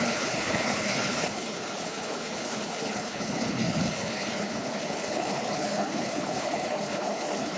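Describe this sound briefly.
Geek Ikuku A2 air purifier's fan starting: a short beep from the touch panel.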